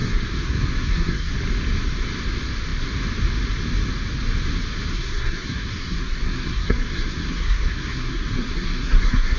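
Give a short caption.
High Falls on the Pigeon River, a large waterfall, rushing. For most of the time it is a low, distant rumble with wind on the microphone.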